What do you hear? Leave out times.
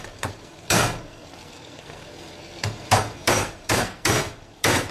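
Hammer striking the plastic shell of a landline telephone handset to crack it open.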